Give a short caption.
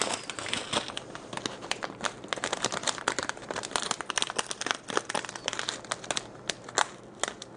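Small clear plastic bag of an M.2 SSD screw kit crinkling as it is handled and rummaged through: a dense, irregular run of crackles.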